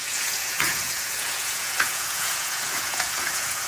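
Mixed vegetables sizzling steadily in a hot frying pan, with a metal spoon clicking against the pan three times as they are stirred.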